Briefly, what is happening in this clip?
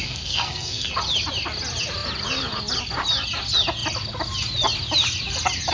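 A flock of chickens clucking and calling.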